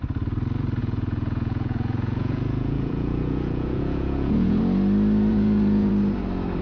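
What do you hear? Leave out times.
CFMoto 450 ATV's single-cylinder engine pulling along at low speed in traffic.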